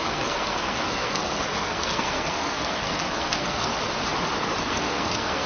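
Ambient rain track: a faint, steady hiss of rain falling, with scattered light ticks of drops.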